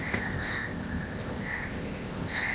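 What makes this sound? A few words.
chewing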